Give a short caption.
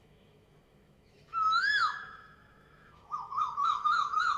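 Whistled, bird-like calls.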